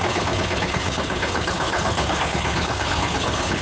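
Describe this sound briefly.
Birds chirping.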